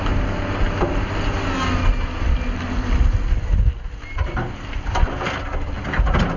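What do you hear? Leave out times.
Heavy diesel engines of a bulldozer and dump truck running steadily at work.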